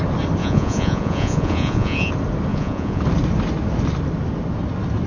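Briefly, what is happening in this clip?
Steady road and engine noise of a car driving, heard from inside the vehicle.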